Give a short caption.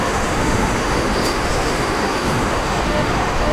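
Road traffic on a busy street: a steady rush of passing cars, swelling and easing as vehicles go by.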